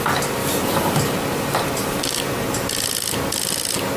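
PolarStar electro-pneumatic airsoft engine cycling on full auto as the trigger is pulled: three short bursts of rapid, evenly spaced ticking in the second half, the first one shortest, after some light handling noise.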